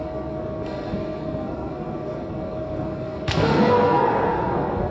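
A kendo clash: about three and a half seconds in, a sudden loud strike or stamp together with a fencer's high shouted kiai, which rings out and fades over about a second in the hall.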